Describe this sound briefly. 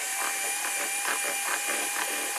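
Electric hand mixer running on its lowest speed in cake batter.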